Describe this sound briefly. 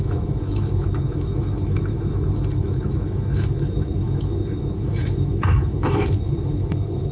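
Handling sounds of avocado preparation on a wooden cutting board: a scattered series of short, sharp clicks and knocks.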